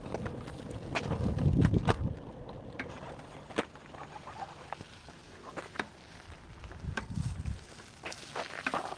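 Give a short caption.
Handling noise from a handheld camera being swung about: irregular clicks, knocks and rustling.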